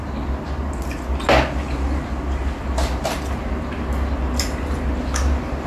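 A man quietly chewing a forkful of kebab meat, with faint clicks throughout and one sharp click about a second in, over a steady low hum.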